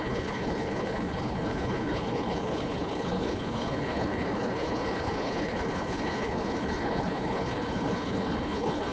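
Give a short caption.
Helicopter engine and rotor noise heard from inside the cabin in flight: a loud, steady drone with a thin, steady high whine over it.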